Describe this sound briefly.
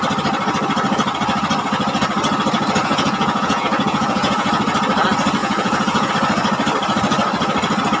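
An engine running steadily at a constant speed, its hum unchanging throughout.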